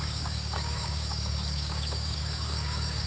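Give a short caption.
Insects chirring steadily over a low hum.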